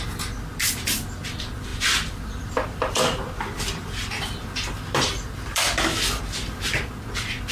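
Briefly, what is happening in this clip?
Irregular clicks, taps and light knocks of hard plastic vacuum-cleaner housing parts being handled, shifted and set down on a workbench, with the vacuum's motor not running.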